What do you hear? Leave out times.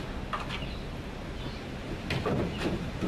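A few scattered clicks and knocks.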